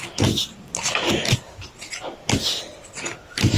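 Playing cards being handled and dealt onto a tabletop: a string of short, irregular snaps and soft slaps of card on card and on the table.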